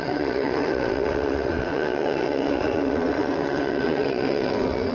Soundscapes > Urban
Tram passing Recording 18
The sound comes from a tram moving along steel rails, produced mainly by wheel–rail contact, the electric drive, and braking systems. It is characterized by a low-frequency rolling rumble, and rhythmic rail noise with occasional high-pitched braking squeals as the tram passes. The recording was made outdoors near a tram line in Hervanta, Tampere, using recorder in iPhone 12 Pro Max. The purpose of the recording is to provide a clear example of a large electric vehicle pass-by for basic audio processing and movement-related sound analysis.
Trains, Tram, Rail